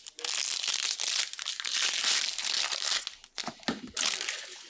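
Foil trading-card pack being torn open and crinkled by hand: a dense, crackling rustle that starts about half a second in and dies away near the end.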